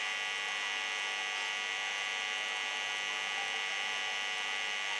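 A steady electrical hum and buzz, made of many fixed tones held at an even level.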